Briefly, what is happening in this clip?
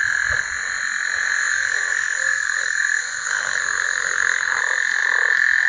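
Dense chorus of many frogs calling, a steady trilling layer with quick repeated croaks over it.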